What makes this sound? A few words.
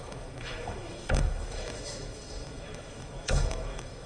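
dartboard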